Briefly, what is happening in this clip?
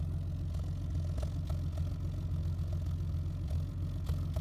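The 2002 TVR Tamora's 4.3-litre Speed Six straight-six engine idling steadily, heard close at its exhaust tailpipes, with a deep, even exhaust note.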